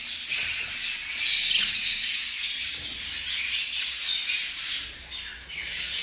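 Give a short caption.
Budgerigars chattering and warbling without a break, a dense run of quick high chirps and squawks.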